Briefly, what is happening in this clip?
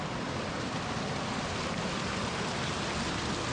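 Steady, loud rush of a flowing stream.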